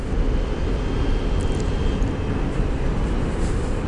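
Vespa GTS 125 scooter riding at a steady speed: its single-cylinder four-stroke engine running under a steady rumble of wind and road noise on the microphone.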